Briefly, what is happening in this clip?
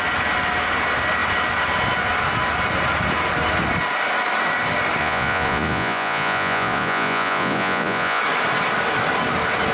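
Crawler bulldozer working, its diesel engine running steadily.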